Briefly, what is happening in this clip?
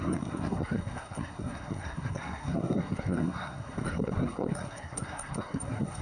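A flock of geese flying overhead, many birds honking at once in a steady, overlapping chorus.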